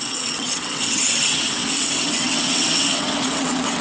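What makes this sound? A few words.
skidder engine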